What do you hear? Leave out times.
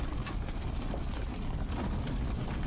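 Suzuki Jimny Sierra driving slowly on a bumpy dirt forest road: a steady low engine and tyre rumble with frequent knocks and rattles from the rough surface.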